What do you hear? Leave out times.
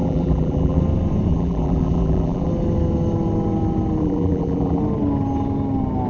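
A MAN Lion's City CNG bus's six-cylinder natural-gas engine and ZF Ecolife automatic gearbox, heard from on board as a whine over a low road rumble, its pitch rising and falling as the bus accelerates, changes gear and slows.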